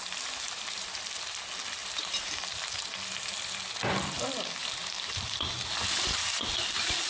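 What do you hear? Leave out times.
Pounded chili, onion, garlic and dried anchovy paste sizzling in hot oil in a wok, as it is sautéed toward crispness, with a metal spatula scraping and clinking against the pan as it is stirred.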